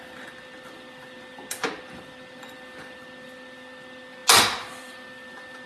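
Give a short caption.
Hand riveting on sheet-metal bodywork: a few light clicks and knocks.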